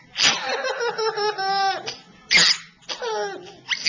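A baby laughing: several sharp, breathy bursts, between them longer high-pitched stretches of laughter.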